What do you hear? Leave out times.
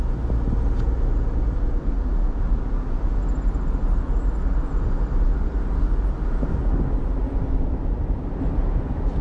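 Car driving along a road.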